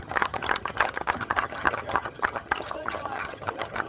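Scattered applause from a small group of people, many sharp hand claps in quick irregular succession.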